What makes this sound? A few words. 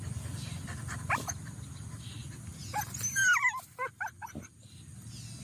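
dog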